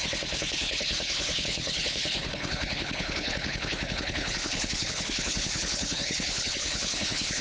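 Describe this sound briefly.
Engine-driven circular saw bench ripping a coconut-wood plank: the engine runs with a fast, even pulse under load while the blade hisses through the wood.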